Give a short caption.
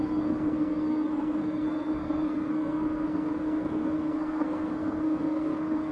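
JR 701 series electric commuter train heard from inside the car, running at a steady speed: a constant hum over the rumble of the wheels on the rails, with a few brief clicks.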